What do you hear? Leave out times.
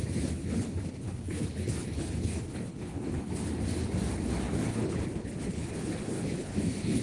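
Loaded freight wagons rolling past close by, their wheels clattering loudly on the rails.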